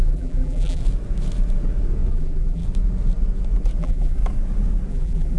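Inside the cabin of a Porsche Cayman on the move: a steady low rumble from the engine and tyres, with a couple of light ticks about four seconds in.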